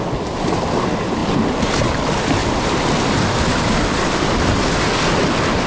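Whitewater rapids rushing loud and close around a whitewater kayak as it runs down through them, water breaking and splashing over the bow. There is a heavier splash right at the start.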